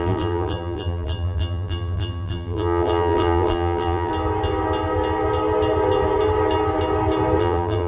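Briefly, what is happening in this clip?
Diesel freight locomotive's air horn sounding the grade-crossing signal as the train approaches: two long blasts, a short one and a final long one. After the last blast the locomotives' diesel engines and the wheels on the rails run past steadily.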